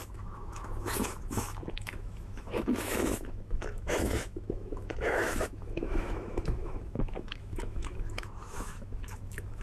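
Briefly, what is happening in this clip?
Close-miked eating: a person biting and chewing cake and glazed meatball skewers, with many short, sharp clicks from the mouth and food throughout and a few louder bursts along the way.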